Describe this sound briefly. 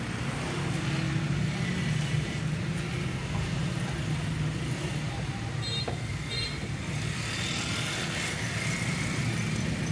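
Steady low motor drone under outdoor street noise, with a few brief light clicks.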